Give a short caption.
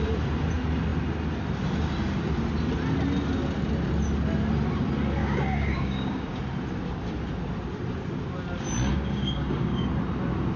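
Road traffic on a street: a steady rumble of passing cars.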